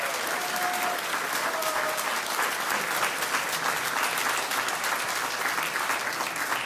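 Crowd applauding, dense clapping that tapers off near the end.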